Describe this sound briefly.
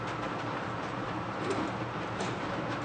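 A 2-foot by 2-foot laminar flow hood's blower running steadily with a low hum and a rush of air, with a few light clicks of plastic petri dishes being handled.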